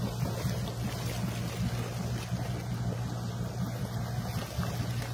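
Boat's engine running steadily, a low even hum under a constant hiss.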